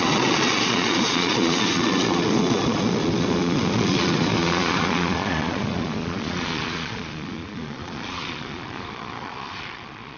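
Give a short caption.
Jet engines of a Boeing 737 airliner at takeoff power during its takeoff roll.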